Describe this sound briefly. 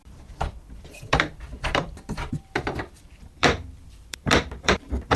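Hands and hand tools working on an old wooden table-football game: a string of small clicks, knocks and rattles of wood and metal as the rods, wooden players and frame are handled.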